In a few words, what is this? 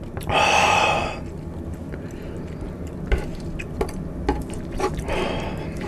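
breath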